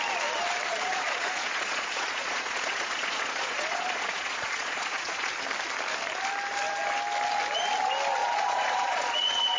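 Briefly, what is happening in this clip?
Audience applauding, with scattered cheers.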